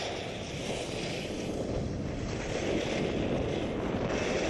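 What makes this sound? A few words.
skiing wind noise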